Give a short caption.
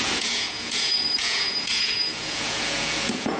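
Hammer blows on a stainless steel grill part held in a bench vise, several sharp strikes with a ringing metallic note, knocking at a piece that is stuck and won't come off.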